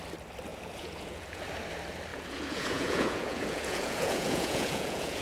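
Small sea waves washing against a rocky shore, an even rushing wash that swells a little about halfway through.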